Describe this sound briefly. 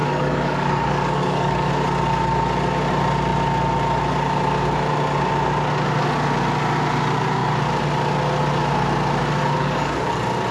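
Massey Ferguson 3095 tractor's diesel engine running steadily under load while pulling a four-bottom plough, heard from inside the cab.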